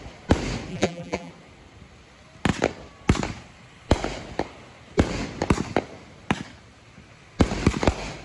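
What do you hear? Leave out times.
Aerial fireworks launching and bursting: a long run of sharp bangs, often several in quick succession, each trailing off in a short echo.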